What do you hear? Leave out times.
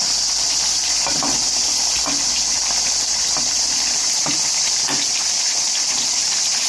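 Chicken pieces frying in oil in a skillet, a steady sizzle.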